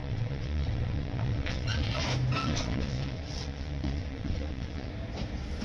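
Heavy vehicle engine running with a low hum that swells for a couple of seconds and then eases off. A few knocks and clicks come through, with a sharp click about three and a half seconds in.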